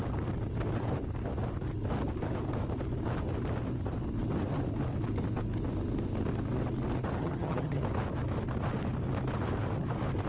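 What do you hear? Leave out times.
Loud wind noise buffeting the microphone of a camera on a moving Harley-Davidson motorcycle, over the steady low sound of the motorcycle's V-twin engine running at cruising speed.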